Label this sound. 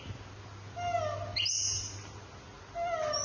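macaque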